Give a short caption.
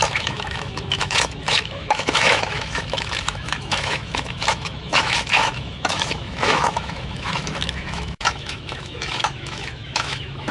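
Hands tossing crab pieces and shredded vegetables in a stainless steel bowl.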